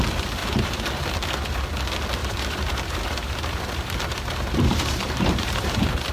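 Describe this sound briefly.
Rain drumming on a car's roof and windshield, heard from inside the cabin over the car's steady low rumble.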